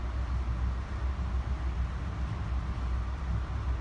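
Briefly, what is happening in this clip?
Steady low rumble and rolling noise of an Amtrak Cascades passenger train running along the track, heard from inside the coach.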